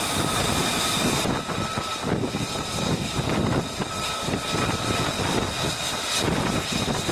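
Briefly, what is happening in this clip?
F-35C Lightning II's single jet engine running while the jet sits on the carrier deck: a steady high-pitched turbine whine over a dense rush of jet noise.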